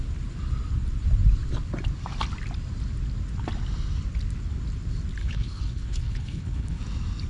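Water sloshing and splashing in a shallow muddy pool as it is worked by hand, with scattered small splashes and one heavier slosh about a second in, over a low steady rumble.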